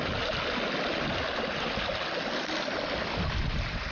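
A small waterfall rushing and splashing over a fallen tree in a rain-swollen creek, a steady even rush of water. A brief low rumble on the microphone about three and a half seconds in.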